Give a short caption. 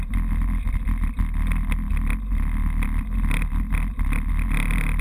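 Wind buffeting the microphone of an action camera on a moving bicycle, a steady low rumble mixed with road noise.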